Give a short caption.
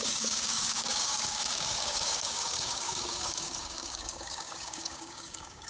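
Beetroot liquid poured from a bucket through a plastic strainer into another bucket.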